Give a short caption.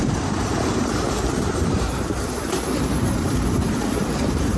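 Wind buffeting an outdoor microphone: an uneven low rumble with hiss that goes on throughout.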